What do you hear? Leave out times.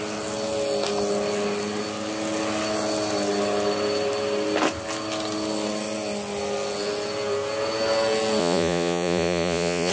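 Upright vacuum cleaner running over carpet: a steady motor hum whose pitch shifts slightly.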